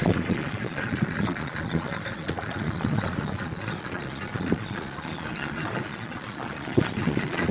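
Small fishing boat's outboard motor idling, over the noise of the choppy sea, with a couple of sharp knocks about four and a half and six and a half seconds in.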